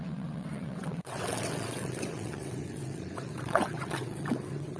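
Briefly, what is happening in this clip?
A boat engine running steadily.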